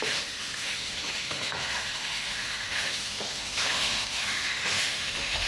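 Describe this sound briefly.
Catfish pieces in curry paste sizzling in hot oil in a nonstick wok, with a spatula stirring and scraping through them and scattered clicks as it knocks against the pan.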